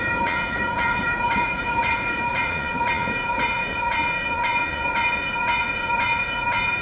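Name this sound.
crossing bell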